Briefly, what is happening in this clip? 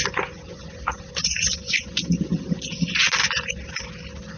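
Pages of a large hardcover comic book being turned by hand: faint, brief paper rustles and swishes, a handful of times, with a faint steady hum underneath.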